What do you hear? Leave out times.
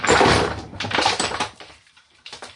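A homemade ball mill jar is upended and shaken over a plastic tub, its grinding media rattling and knocking inside as the ground aluminium powder pours out. Light handling noise comes first.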